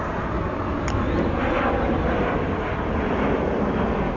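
Jet airliner engines running: a loud, steady noise, with a short sharp click about a second in.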